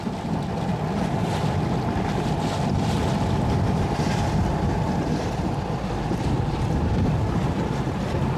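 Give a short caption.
Wind buffeting the microphone and water rushing past the hull of a sailboat under way, with a steady high hum running underneath.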